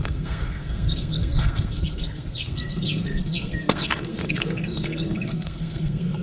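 Birds chirping: runs of short, high, downward-sliding notes, over a steady low rumble.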